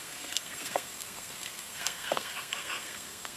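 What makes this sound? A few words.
sand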